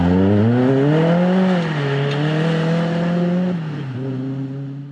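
Citroën C2 rally car's engine accelerating hard away, its pitch climbing, then dropping at an upshift about two seconds in and again about four seconds in, growing quieter as the car pulls off.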